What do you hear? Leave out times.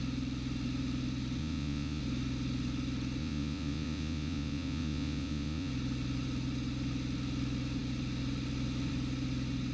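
Cessna 210's six-cylinder piston engine and propeller running steadily in flight, a constant drone heard inside the cabin.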